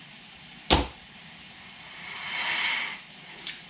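A single sharp thump about a second in, then a soft hiss that swells and fades.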